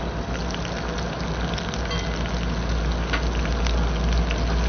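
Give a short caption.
Sliced onions and sweet peppers sizzling in hot oil in a frying pan over charcoal.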